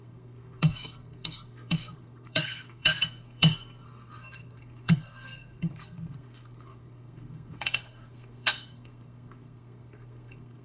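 Eating utensil clinking against a dish of stew while eating: about ten sharp, irregularly spaced clinks.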